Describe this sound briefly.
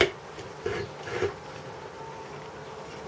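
Chip-carving knife cutting into wood.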